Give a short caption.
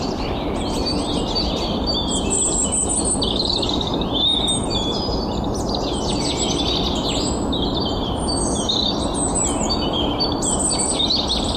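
Many birds chirping and singing at once in a dense, overlapping chorus, over a steady low background rush.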